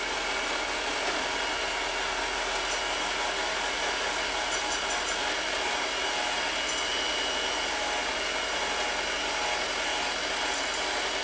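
Handheld electric mixer running steadily, its beaters whipping egg yolks and milk in a glass measuring cup for a custard.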